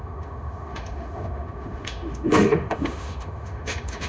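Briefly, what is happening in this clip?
Hood of a 2018 Ram 1500 pickup being dropped shut, three sharp metal slams with a short ring.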